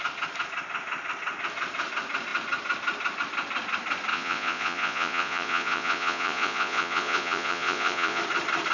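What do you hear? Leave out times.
Diesel engine of a 1932 Lister 0-4-0 diesel-mechanical narrow-gauge shunter, re-engined with a 20 hp Lister engine, chugging with an even pulsing beat as the loco moves slowly under load.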